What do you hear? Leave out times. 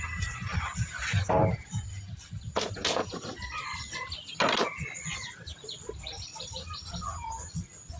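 A few sharp wooden knocks as timber strips are laid down and shifted on a wooden workbench.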